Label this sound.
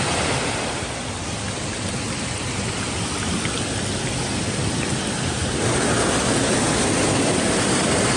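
stream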